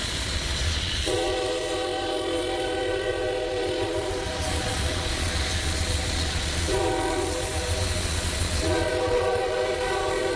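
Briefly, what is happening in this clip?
Freight cars rolling past with a steady low rumble.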